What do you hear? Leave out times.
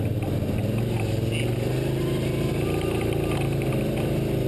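ATV engine running while riding over a rough dirt trail, its pitch rising and falling with the throttle, with frequent small knocks and rattles from the machine over the bumps.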